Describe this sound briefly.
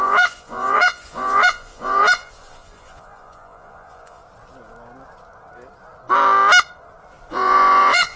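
Loud, close goose honks in short bursts.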